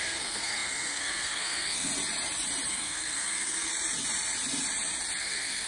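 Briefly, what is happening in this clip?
63-amp air plasma torch of a CNC gantry plasma cutter cutting sheet metal: a loud, steady hiss of the arc.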